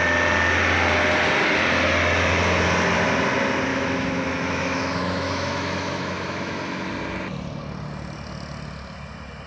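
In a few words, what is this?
truck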